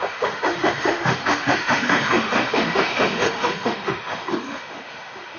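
Freight train cars rolling past, their wheels clattering over the rails in a rapid, even run of several clacks a second with a hiss behind it, easing off about four and a half seconds in.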